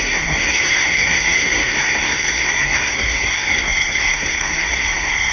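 Steady rushing of water and air as an inflatable raft slides through the enclosed tube of a water-coaster slide, an even hiss with no breaks.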